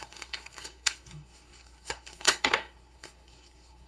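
A deck of tarot cards being shuffled by hand, with several short crisp flurries of cards flicking and slapping together. The loudest comes about two and a half seconds in, and the sound stops about a second before the end.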